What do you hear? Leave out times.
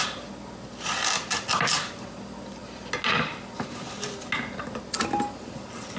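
Chef's knife slicing a raw carrot into thin rounds on a wooden cutting board.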